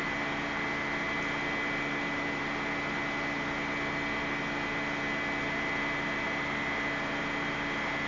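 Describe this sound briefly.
Aircraft carrier machinery running: a steady mechanical drone made of many held hum tones.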